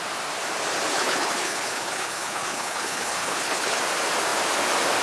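Steady, even outdoor hiss with no distinct sounds standing out.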